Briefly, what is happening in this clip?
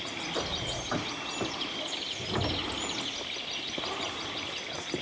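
Rainforest ambience: a steady high-pitched insect drone with scattered bird chirps and a few soft knocks.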